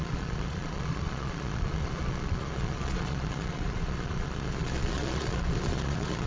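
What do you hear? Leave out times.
Aircraft engine starting up: a few faint clicks.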